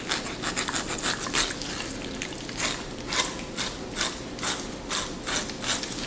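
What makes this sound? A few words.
knife cutting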